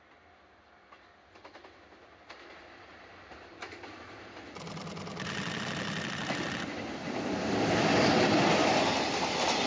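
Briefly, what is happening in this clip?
EH500 electric locomotive hauling a long container freight train, passing at speed.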